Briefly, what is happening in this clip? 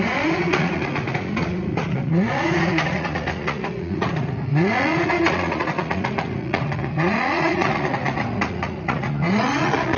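Car engines being revved in quick repeated blips.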